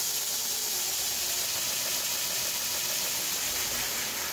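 Knife maker's belt grinder running on its electric motor and variable-speed inverter, a steady airy hiss with a thin high whine, slowly getting quieter. The freshly rewired inverter is driving the motor properly again.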